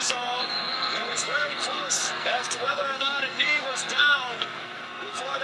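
Stadium crowd noise: many voices shouting and cheering over one another, with short sharp noises now and then.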